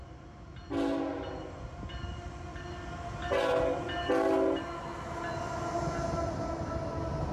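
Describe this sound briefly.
Norfolk Southern ES44AC diesel locomotive's air horn sounding: two long blasts.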